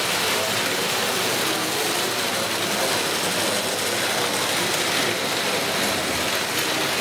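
Model electric trains running on the layout's metal track: a steady rolling rumble and clatter of wheels and motors as a goods train and a passenger train pass.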